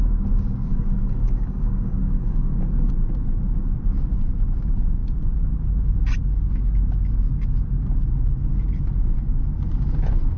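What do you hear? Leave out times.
Cabin sound of a 2011 Skoda Octavia II with its 1.6-litre MPI four-cylinder petrol engine, driving: a steady low engine and road rumble, with a few faint clicks and knocks.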